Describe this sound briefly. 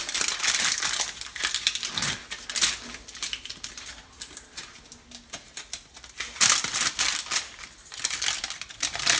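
Aluminium foil crinkling and crackling in irregular bursts as it is pressed and crimped tightly around the rim of a pressure cooker, sealing it so no steam can escape during dum cooking.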